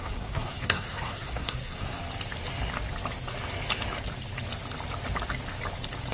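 Thick marinara sauce with ground beef simmering in a stainless steel pot, bubbling with soft, scattered pops. A light click about half a second in.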